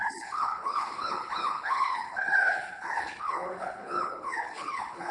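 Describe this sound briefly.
Great Dane puppies whimpering and squealing, many short high cries overlapping, in a brief burst.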